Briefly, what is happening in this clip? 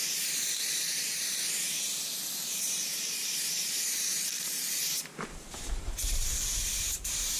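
Aerosol spray paint cans hissing as a graffiti piece is sprayed: many short bursts.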